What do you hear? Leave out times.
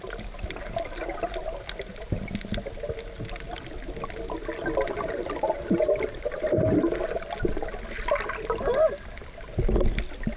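Water heard through an underwater camera.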